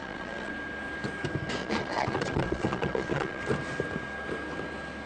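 Plastic blister packs of Soccer Starz figures clicking and crinkling as they are handled in their box. A cluster of clicks and taps comes in the middle, with a few more near the end.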